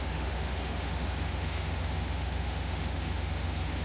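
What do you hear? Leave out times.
Water jets from high-pressure hoses spraying and splashing into wet sand to make a slurry, with the steady low drone of the pump engine underneath. The rush of water and the drone run evenly throughout.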